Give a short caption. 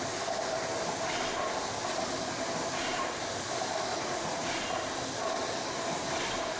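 The Firgrove Mill steam engine running, a large 1907 mill engine with its flywheel turning.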